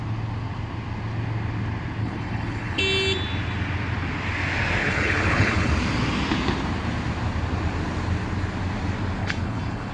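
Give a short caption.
Road traffic on a city street.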